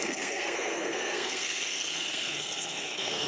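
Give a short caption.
Taigen Panther 1/16 RC tank driving: the simulated engine sound from its onboard speaker, over the whir of its metal gearboxes and the running of its metal tracks.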